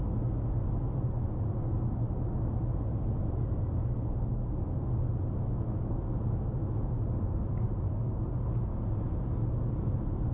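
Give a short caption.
Cabin noise of a 2021 Toyota RAV4 XLE Premium cruising at highway speed: a steady low rumble of tyres on the road, engine and wind, heard from inside the car.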